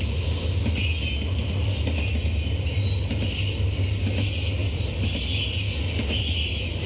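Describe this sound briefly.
Double-stack intermodal freight train's container cars rolling past: a steady low rumble of steel wheels on rail with a hiss above it.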